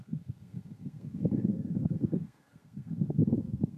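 Wind buffeting the microphone in gusts, a low rumble that swells twice and drops away briefly between.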